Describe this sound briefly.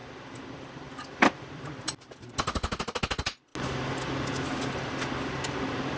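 Hammer striking a small metal part on the anvil of a steel bench vise.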